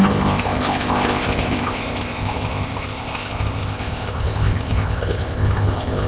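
Running water, a steady rushing and trickling, with a low steady hum underneath.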